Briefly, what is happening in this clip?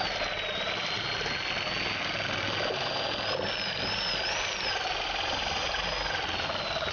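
Electric double-cut metal shear cutting lengthwise along a ribbed metal panel: a high motor whine that rises and falls in pitch with the load, over the rasp of the blades through the sheet.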